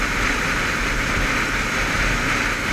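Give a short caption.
Motorcycle riding along a lane.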